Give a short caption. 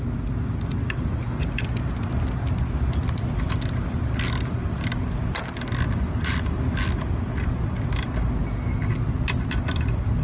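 Scattered, irregular metallic clicks and ratchet ticks of a screwdriver and socket ratchet working the rocker-arm adjusting nuts on a Briggs & Stratton 140cc overhead-valve engine, loosening and retightening them to set the valves.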